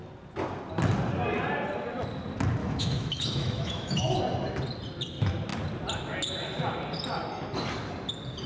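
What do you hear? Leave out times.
Live indoor basketball game in a large, echoing gym: the ball bouncing on the hardwood, sneakers squeaking and players' indistinct voices calling out, running throughout.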